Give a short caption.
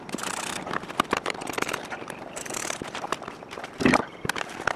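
Plastic dashboard trim being worked loose under a car's steering column: irregular clicks, knocks and rattles with rustling as the panels and clips are handled.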